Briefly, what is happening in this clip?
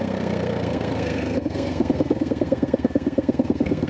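Small off-road vehicle engine revved up and back down several times, its pitch rising and falling, running at a lower steady speed between the revs.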